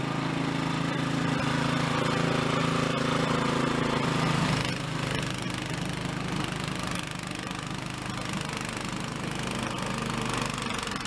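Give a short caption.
Toro Snowmaster 724 QXE snowblower running under load as its auger chews through deep, heavy, refrozen snow.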